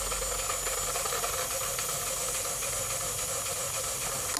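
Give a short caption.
Jensen model live steam engine with a No. 20 cylinder and 3-inch boiler running under steam.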